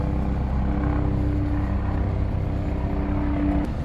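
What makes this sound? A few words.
engine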